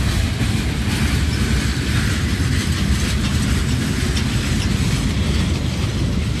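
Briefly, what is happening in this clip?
Canadian Pacific freight train's cars rolling past close by: a steady low rumble of steel wheels on the rails, with some clickety-clack.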